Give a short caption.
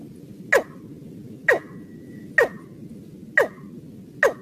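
Watercock calls played as a bird-lure track.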